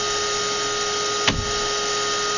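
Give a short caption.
A machine, most likely a power tool or shop motor, running steadily with a constant whine.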